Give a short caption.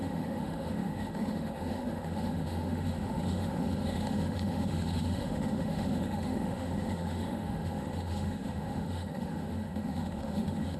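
Steady running noise of a moving vehicle, with a constant low engine-like hum and road and wind noise, picked up by a camera mounted on the vehicle as it travels at an even speed.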